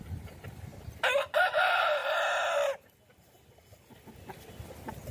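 A rooster crows once, loud, starting about a second in and lasting under two seconds: a short first note, then a long held one. Faint chicken clucks and small scratchy sounds follow it.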